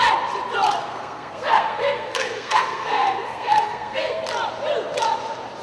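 Cheerleading squad shouting a chant in unison, voices held on long shouted notes, cut through by sharp hits that keep time about twice a second.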